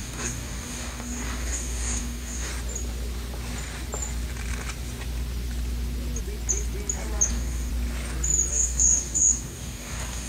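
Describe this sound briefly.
Store room tone: a steady low hum with faint, irregular short high-pitched chirps and squeaks over it.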